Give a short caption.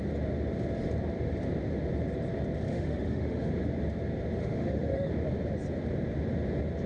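Steady cabin noise inside an Embraer 195 jet airliner in flight: the drone of the turbofan engines and the rush of air along the fuselage, with a faint steady hum running through it.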